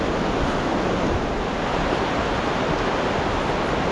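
A shallow, rocky river rushing over rapids: a steady, even rush of water.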